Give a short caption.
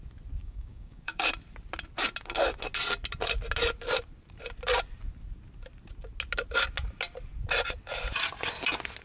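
Irregular scraping and rubbing sounds.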